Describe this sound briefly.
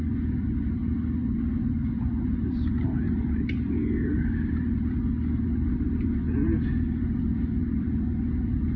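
Steady low hum of running mechanical-room equipment, with scattered faint clicks and rustles from handling wires and tools.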